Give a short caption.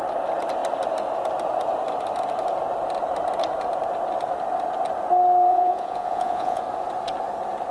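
G-scale garden railway model train, an orange diesel locomotive hauling narrow-gauge coaches, running past on outdoor track with a steady running noise that slowly fades as it moves away.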